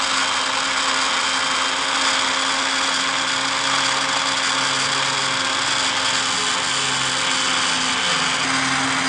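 Electric blender motor running steadily at one speed, pureeing peeled tomatoes and water into a smooth paste, with a constant hum.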